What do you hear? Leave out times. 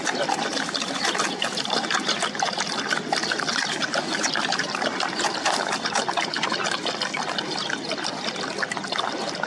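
A dog lapping water from a bowl, a fast run of small wet clicks. Later come the softer wet smacks of puppies suckling at their mother.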